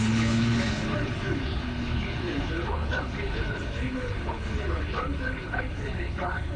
moto grand prix ... free practice three ... copse corner ... dpa 4060s to MixPre3 ...
East Midlands, England, United Kingdom, 28 August, 09:55